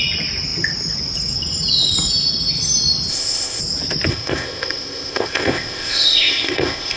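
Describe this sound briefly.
Insects droning steadily on one high note, with scattered short bird chirps and a few sharp clicks.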